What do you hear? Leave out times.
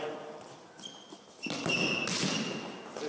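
A futsal ball being shot, bouncing and caught on a hard gym floor: five sharp bangs that echo through the large hall.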